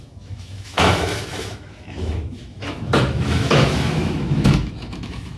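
Metal handling at a stainless-steel oven: a scraping, rattling stretch about a second in, then sharp metallic knocks, and the oven door shutting with a heavy thump near the end.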